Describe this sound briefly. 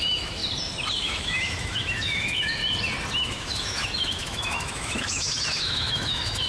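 Several birds singing and chirping continuously, many short high notes and trills overlapping, over a low steady background rumble.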